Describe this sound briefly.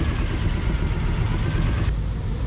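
Car engines running and driving past, in short clips cut together.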